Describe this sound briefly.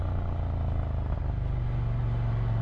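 Ducati Scrambler's 803 cc air-cooled L-twin running through a Termignoni exhaust while riding, its pitch falling and rising several times as the rider rolls off and back on the throttle and changes gear, with steadier stretches between.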